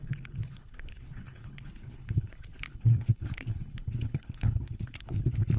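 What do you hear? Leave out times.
Muffled underwater sound picked up by a camera submerged over a coral reef.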